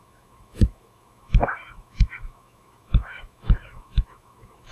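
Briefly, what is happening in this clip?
A stylus tapping and scraping against a writing surface during handwriting: about ten sharp, thudding taps at uneven spacing, with brief scratchy strokes between some of them.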